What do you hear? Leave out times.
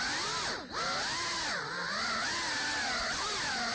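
GEPRC CineLog 35 cinewhoop's motors and ducted propellers whining in flight, the pitch swooping up and down constantly with throttle.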